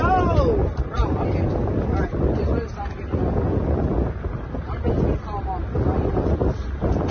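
Children's raised voices inside a car cabin, over a steady low rumble and rubbing and bumping noise as a girl scrambles over the seats.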